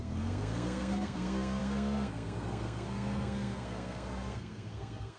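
Motorcycle engine revving: the pitch climbs and holds high, eases off, then revs up and holds again before cutting off abruptly near the end.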